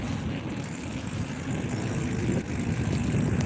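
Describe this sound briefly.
Wind buffeting a phone microphone while riding a bicycle: a steady low rumble with rapid flutter.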